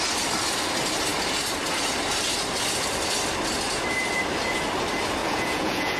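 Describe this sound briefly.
Freight train wagons rolling past.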